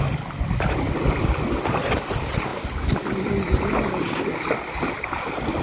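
Wind buffeting the microphone over small waves washing in the shallows at the water's edge.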